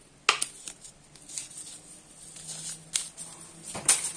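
Hands handling small paper sachets and ration packaging on a table: a few light clicks and rustles, the sharpest about half a second in and a small cluster near the end, over a faint low hum.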